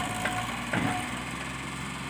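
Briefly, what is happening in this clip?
Komatsu PC20 mini excavator's small diesel engine running steadily as the machine works on the truck's loading ramps.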